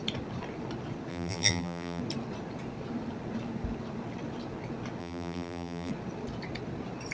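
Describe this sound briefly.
Eating sounds: chewing and a metal fork clicking against the bowl. A scatter of small clicks comes through.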